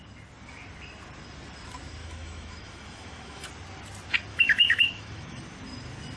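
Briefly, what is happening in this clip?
White-eared bulbul singing.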